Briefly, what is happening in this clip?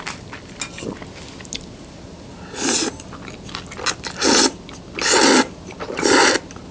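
Close-miked woman's mouth chewing with small wet clicks.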